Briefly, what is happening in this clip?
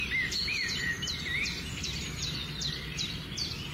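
Small birds chirping and singing, with rapid trills and quick rising and falling calls repeating throughout, over a steady low hum.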